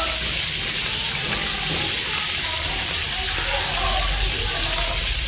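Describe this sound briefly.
A whole frog frying in hot oil in a wok, giving a steady sizzling hiss, while a metal ladle turns it in the pan.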